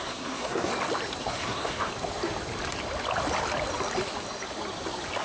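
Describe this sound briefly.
River water rushing and splashing around a coracle, with irregular splashes from its single paddle dipping and pulling through fast-running water.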